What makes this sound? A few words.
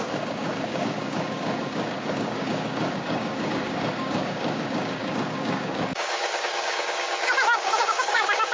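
milling machine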